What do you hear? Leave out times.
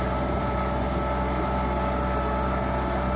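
Compact tractor's engine running steadily at a constant speed with a steady whine over it, while the tractor pushes snow with its front loader.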